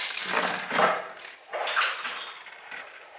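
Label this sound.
metal chain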